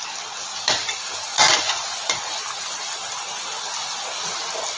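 Chicken and green chili soup simmering in a pan with a steady bubbling hiss, stirred with a ladle that knocks against the pan three times in quick succession, the middle knock loudest.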